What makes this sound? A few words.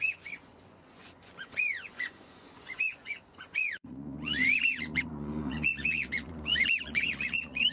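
goose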